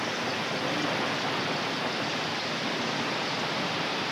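Heavy rain mixed with hail pelting down: a dense, steady hiss.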